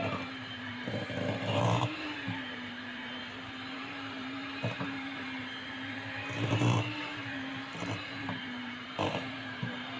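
Electric hand mixer running steadily, its beaters whirring through thick cake batter in a stainless steel bowl. The beaters knock sharply against the side of the bowl several times, every second or two.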